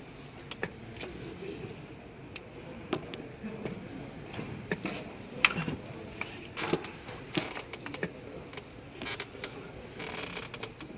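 Wooden chess pieces being set down on a board and chess clock buttons being pressed during blitz play: scattered, irregular sharp clicks and knocks over a low background murmur.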